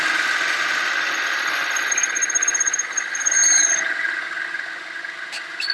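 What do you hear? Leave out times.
Metal lathe running while a twist drill bores into a spinning brass part.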